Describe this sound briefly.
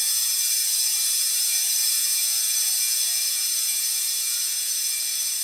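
Industry Nine bicycle hub's freehub buzzing as the wheel spins freely by hand: a loud, continuous, high-pitched ratcheting of the pawls.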